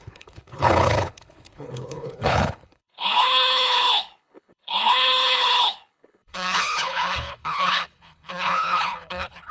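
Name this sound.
goose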